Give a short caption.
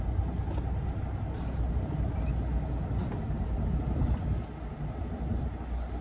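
Semi-truck diesel engine running steadily as the tractor rolls slowly across a yard, heard from inside the cab as a low hum. A few light clicks and rattles.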